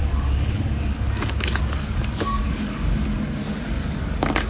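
Plastic toy building bricks clicking and clattering as hands pick through a loose pile, a few sharp clicks with the loudest near the end, over a steady low hum.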